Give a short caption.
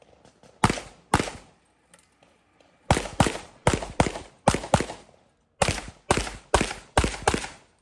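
Compensated .38 Super Open-division race pistol fired in rapid strings of pistol shots, several quick shots to a string with short pauses between strings.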